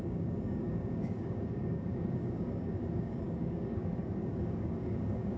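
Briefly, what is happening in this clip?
Steady drone of a turboprop airliner heard from inside the cabin during descent.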